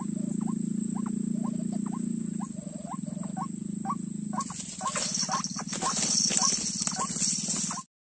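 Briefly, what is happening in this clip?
White-breasted waterhen calling.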